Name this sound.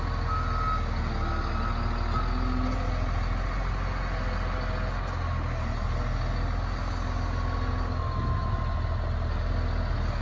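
wheel loader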